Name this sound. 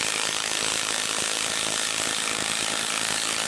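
impact wrench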